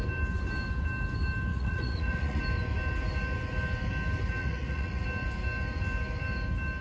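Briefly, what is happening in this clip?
Freight cars (covered hoppers and tank cars) rolling through a grade crossing: a steady low rumble of steel wheels on the rails.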